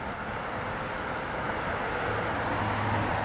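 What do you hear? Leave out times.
Street traffic.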